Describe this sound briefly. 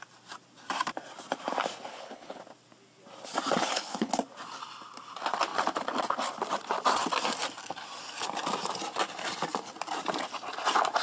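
Packaging handled by hand: a plastic bag crinkling, and paper and cardboard rustling as a box is opened and unpacked, with scattered sharp clicks and taps.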